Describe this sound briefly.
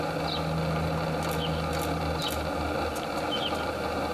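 A steady hum.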